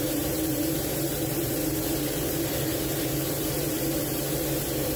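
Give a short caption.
Steady machinery hum: a low drone with a few higher held tones above it, unchanging throughout.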